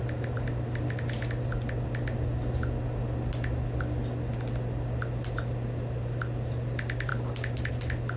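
Light, irregular taps of typing on a touchscreen device, coming in quick runs about half a second in and again near the end, over a steady low hum.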